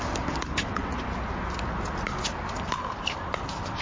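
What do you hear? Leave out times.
Pickleball rally.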